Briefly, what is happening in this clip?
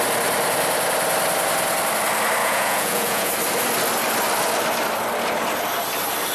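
Military column of Land Rover Defender off-roaders and heavy army trucks driving slowly past, a steady mix of engines running close by.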